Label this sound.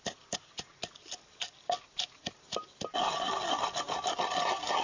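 mortar and pestle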